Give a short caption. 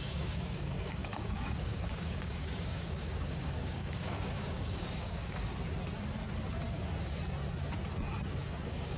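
Steady high drone of forest insects at two even pitches, over a low rumble, with scattered soft clicks and taps.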